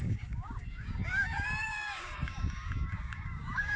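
A single sharp crack of a race start signal, then children shouting and cheering in high voices from about a second in, with wind rumbling on the microphone.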